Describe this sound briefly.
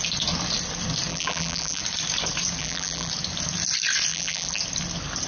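Popiah spring rolls deep-frying in a wok of hot oil.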